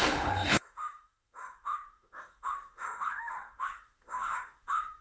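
A cordless drill driving a long screw into wood stops abruptly under a second in. Then a dog barks faintly, about a dozen short barks spread over the rest.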